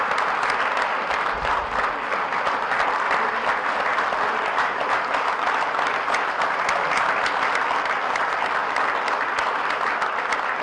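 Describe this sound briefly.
A roomful of people applauding.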